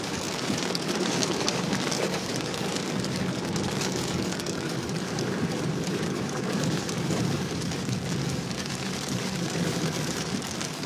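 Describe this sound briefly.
Heavy rain drumming on a car's roof and windscreen, heard from inside the cabin: a steady, dense patter of drops.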